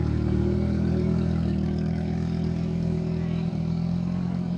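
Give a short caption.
Tuned 700 hp Audi quattro's turbocharged five-cylinder engine running steadily at low revs as the car rolls slowly along.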